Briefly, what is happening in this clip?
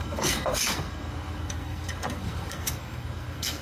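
Electric pallet jack moving a loaded pallet over a truck's metal liftgate plate.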